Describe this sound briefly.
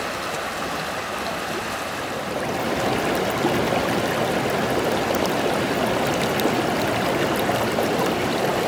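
River water rushing over boulders in rapids, a steady, even rush.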